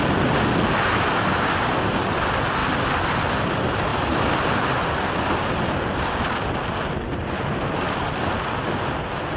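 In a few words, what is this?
wind noise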